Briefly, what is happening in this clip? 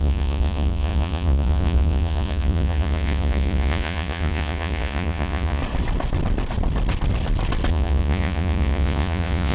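Passenger train running at speed, heard from an open coach door: a loud, steady rumble of wheels on rail with rapid clicking.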